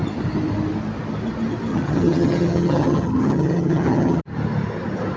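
Heavy diesel trucks passing close in street traffic: a low engine drone with tyre and road noise that swells in the middle, broken by a sudden brief gap about four and a half seconds in.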